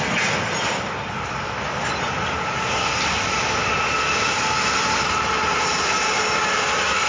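Double-stack intermodal freight train rolling past, its steel wheels running on the rails with a high flange squeal that comes in about two and a half seconds in. The noise grows slightly louder as a second train's diesel locomotives draw near on the adjacent track.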